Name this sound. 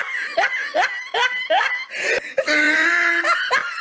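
laughter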